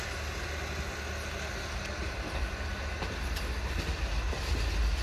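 Sealdah–Agartala Kanchanjunga Express running, heard from the open doorway of a coach: a steady low rumble with a few faint wheel clicks, growing louder near the end.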